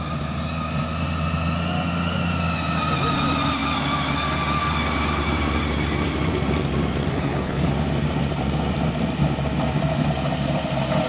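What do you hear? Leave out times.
Engines of classic cars rumbling at low speed as they roll past one after another, a steady low exhaust note.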